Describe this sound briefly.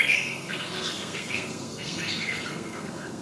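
Red-whiskered bulbul singing.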